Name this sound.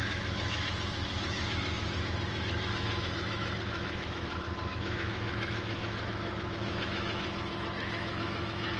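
freight train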